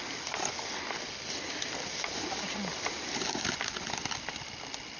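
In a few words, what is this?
grass rustling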